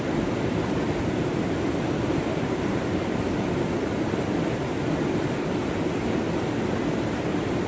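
A fast rocky stream tumbling over a small cascade of boulders: a steady, unbroken rush of water.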